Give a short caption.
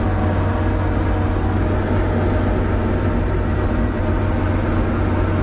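New Holland C185 compact track loader's diesel engine running steadily, heard inside the cab, as it drives a converted three-point snowblower on standard-flow hydraulics through wet snow. A deep, even hum with several steady tones over it, unchanging throughout.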